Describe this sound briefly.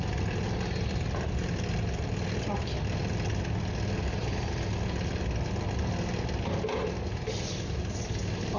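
A steady low hum like a running motor, with a few light knocks and scrapes from a plastic mixing bowl as chocolate cake batter is emptied into a cake pan.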